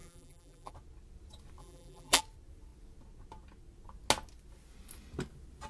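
A few sharp clicks and taps of small hand tools and parts being handled on a workbench, the loudest about two seconds in, with two more near the end.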